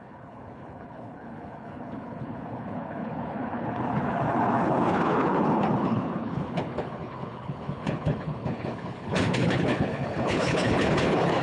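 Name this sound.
train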